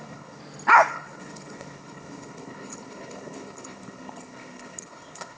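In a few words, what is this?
dog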